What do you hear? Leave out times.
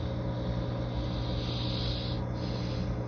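Steady electrical hum of home aquarium equipment.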